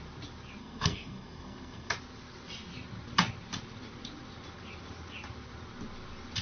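Plastic snap clips of an Asus X556UQ laptop's bottom cover popping loose as it is pried open by hand. A few sharp, separate clicks come over several seconds, the loudest about three seconds in.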